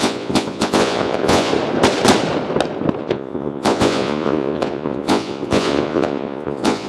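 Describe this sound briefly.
Fireworks going off in a dense barrage: sharp bangs in quick succession over a continuous crackle.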